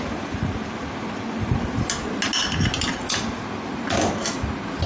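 A spoon clicking and tapping against a small bowl, about eight short, irregular clicks, as cornflour is spooned into the dry gram-flour mix.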